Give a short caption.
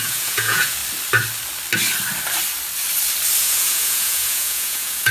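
Leftover sauce sizzling in a large wok over high heat, with steam coming off it. A metal spatula scrapes and knocks against the wok several times.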